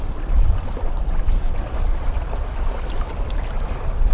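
Outdoor ambient noise: a steady rushing noise with a heavy, fluctuating low rumble.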